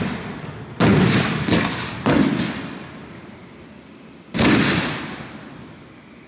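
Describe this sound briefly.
Aerial firework shells bursting.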